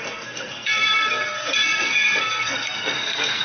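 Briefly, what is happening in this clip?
Steam locomotive getting under way.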